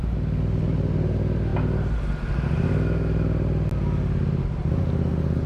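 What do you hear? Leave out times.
Yamaha MT-07's 689 cc parallel-twin engine running steadily at low city speed, heard from the rider's camera.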